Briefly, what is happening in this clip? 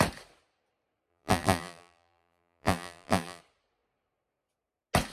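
Custom-built AR-style rifle on an Aero Precision receiver firing ten shots.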